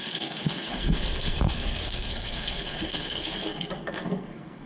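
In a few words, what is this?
sink faucet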